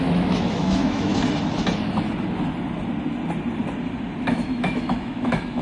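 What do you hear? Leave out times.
MÁV class V43 electric locomotive and its intercity coaches passing close by.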